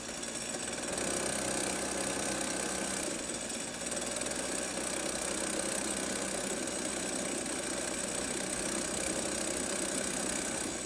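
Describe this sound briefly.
Comer two-stroke kid kart engine running at a steady, modest throttle, heard close up from a camera mounted on the kart.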